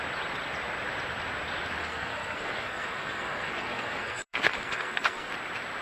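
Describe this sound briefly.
Steady outdoor background hiss, with a few short bird calls.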